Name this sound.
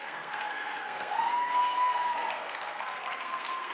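applause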